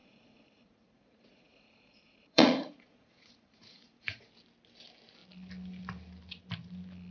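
A sharp knock about two and a half seconds in as sliced scallions are tipped from a small glass bowl into a glass mixing bowl. A spoon then stirs the wet minced chicken and tofu filling, with a few clicks against the glass.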